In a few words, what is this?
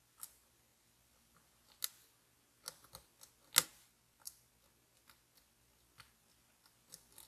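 lock pick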